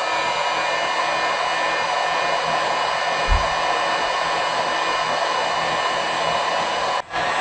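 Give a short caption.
Heat gun blowing steadily with a fan whine, shrinking heat-shrink tubing over the wand's soldered joints.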